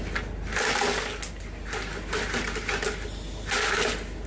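Hard plastic toy parts clicking and clattering as they are handled, with two louder clatters: one about a second in and one near the end.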